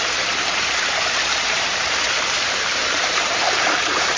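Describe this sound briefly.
Water rushing and swirling steadily in a whirlpool vortex as it drains down the funnel.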